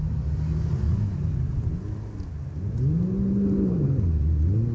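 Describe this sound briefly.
Toyota 4Runner's V6 engine revving up and down repeatedly as the SUV crawls over dirt mounds.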